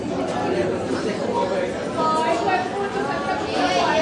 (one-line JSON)
{"title": "Cra 88 con Cll, Medellín, Antioquia, Colombia - Ambiente de cubículos del bloque 10 Universidad de Medellin.", "date": "2021-09-27 11:38:00", "description": "Sonido ambiente de cubículos del bloque 10 de la Universidad de Medellín en la Facultad de Comunicación, se escuchan voces, risas y gritos.\nCoordenadas: 6°13'56.8\"N+75°36'44.8\"W\nSonido tónico: voces hablando.\nSeñales sonoras: risas, gritos e insultos.\nGrabado a la altura de 1.20 metros\nTiempo de audio: 3 minutos con 39 segundos.\nGrabado por Stiven López, Isabel Mendoza, Juan José González y Manuela Gallego con micrófono de celular estéreo.", "latitude": "6.23", "longitude": "-75.61", "altitude": "1578", "timezone": "America/Bogota"}